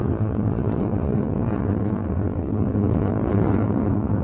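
Jet aircraft in flight, its engine noise a steady, loud, low-pitched roar of noise.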